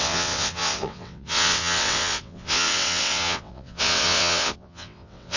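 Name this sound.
electric ratchet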